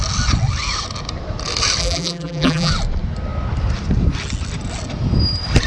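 Spinning reel being cranked to bring in a hooked fish, its whirring and the rattle of rod and reel handled right against the microphone over a heavy rumble, with a few sharp knocks, the loudest near the end.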